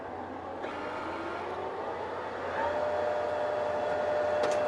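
Metal lathe spindle speeding up: its whine rises in pitch for about three seconds, then holds steady as the machine runs at speed.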